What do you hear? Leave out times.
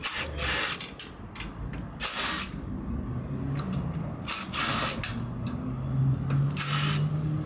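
Cordless DeWalt drill-driver run in about five short bursts, backing out the bolts that hold a motorcycle's front fork to its steel shipping crate.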